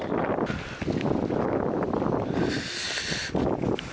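Wind buffeting the camera microphone in uneven gusts, making a rough rumbling noise.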